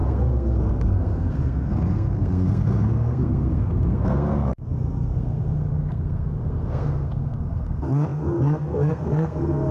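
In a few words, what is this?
car engine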